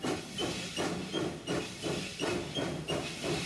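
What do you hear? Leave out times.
1903 Borsig steam tank locomotive hissing loudly and steadily as steam escapes at the front.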